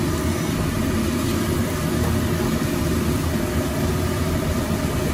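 Garlic and ground spices frying in hot oil in a metal pot, a steady sizzle as a silicone spatula stirs them, with a steady low hum underneath.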